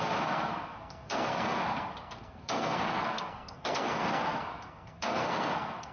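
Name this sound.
pistol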